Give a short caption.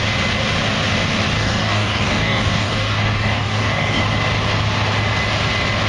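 Case IH 8120 combine running steadily while harvesting corn with an 8-row corn head: a constant low diesel drone with a thin, steady high whine on top.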